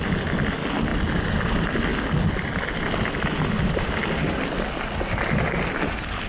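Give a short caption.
Wind rushing over the microphone of a camera on a moving bicycle, with tyre and road rumble and small rattles from the bike.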